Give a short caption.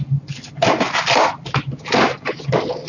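A cardboard trading-card hobby box is torn open by hand and its wrapped packs pulled out, crinkling and rustling in irregular bursts; after a short lull, a pack is handled and ripped open.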